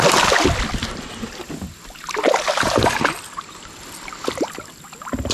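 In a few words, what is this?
fish splashing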